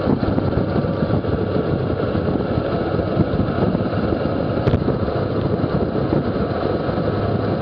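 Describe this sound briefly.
Steady loud wind rush over the microphone of a bike-mounted camera on a road bicycle coasting downhill at about 40 mph, mixed with tyre noise on asphalt. A few sharp clicks come through now and then.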